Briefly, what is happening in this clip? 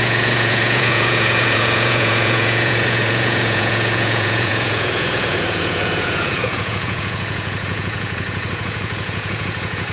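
KTM 1290 Super Duke GT's V-twin engine running at steady revs.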